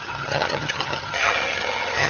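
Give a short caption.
Electric hand mixer whipping cream in a glass bowl.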